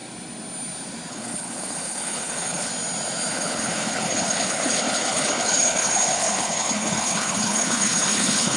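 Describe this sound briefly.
Scale radio-controlled model helicopter flying, a steady high-pitched whine over the rotor noise.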